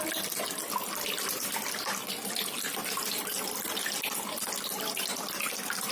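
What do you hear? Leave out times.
Small cement tabletop waterfall fountain running: water trickles down its stepped tiers and splashes into a pebble-lined basin. The flow is steady, with many small drips and splashes.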